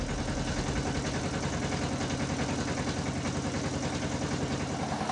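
Motorboat engine running steadily with a fast, even pulsing, together with the rush of water along the hull. The low pulsing thins out just before the end.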